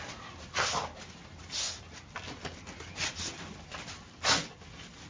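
Small long-haired dog rolling and rubbing itself on a padded chair cushion to dry off after a bath: about six short, scratchy bursts of fur rubbing on fabric, a second or so apart.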